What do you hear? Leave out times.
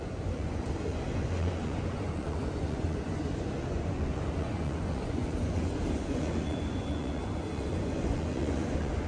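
CSX autorack freight train rolling past: a steady, loud rumble and rattle of wheels on rail.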